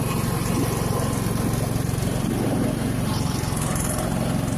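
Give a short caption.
Small petrol engine running steadily under load, driving a sago pith grater.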